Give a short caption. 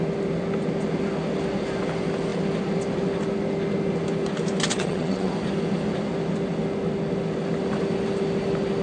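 Airbus A319 cabin noise while taxiing: a steady engine hum with a steady tone, and a few faint clicks.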